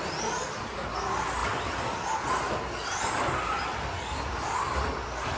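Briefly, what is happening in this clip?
1/10-scale electric RC stadium trucks with 13.5-turn brushless motors racing on carpet: motor whines that rise again and again as the trucks accelerate, over a steady rushing noise.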